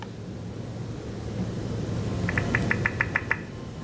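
A computer's volume-change feedback blips: about eight short, evenly spaced high blips, some seven a second, as the volume is stepped up, over a steady low hum.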